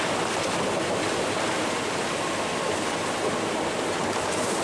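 Dodge pickup truck driving slowly through floodwater, heard from inside the cab: a steady rush of engine and water washing against the body. There is a light knock near the end.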